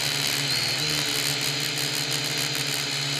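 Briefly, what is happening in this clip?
Syma X1 toy quadcopter's four small electric motors and propellers whining steadily, heard close up through the camera mounted on its frame. The pitch rises and falls several times as the motors speed up and slow down, and the sound grows a little louder with each rise.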